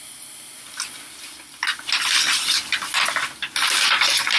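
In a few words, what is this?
packaging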